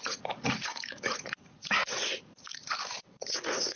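Close-miked crunching and chewing of candy and snacks: a quick run of sharp, crunchy bites, broken by a few short pauses.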